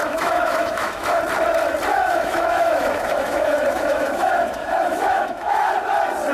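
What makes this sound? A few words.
crowd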